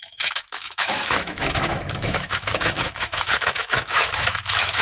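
Tissue paper crinkling and rustling as a small cutter blade slits through it and its tape: a dense, continuous run of crackles starting about half a second in.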